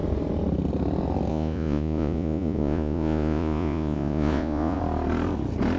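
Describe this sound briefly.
Yamaha Raptor 700 sport quad's single-cylinder four-stroke engine running under the rider, revving up and down again and again as the throttle is worked, with occasional knocks and clatter from the machine over rough ground.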